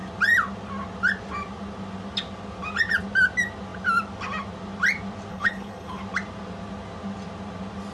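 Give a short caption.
Female cockatiel singing: phrases of short, gliding whistled chirps.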